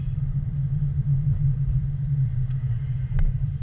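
Road and engine noise heard inside a car driving on a wet road: a steady low rumble. Near the end come two sharp ticks.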